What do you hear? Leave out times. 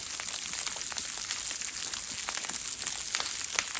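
Wet, rain-like snow pattering on a Dyneema hammock tarp: a steady hiss with many small ticks.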